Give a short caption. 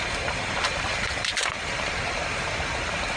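Close-up chewing of a flaky pastry.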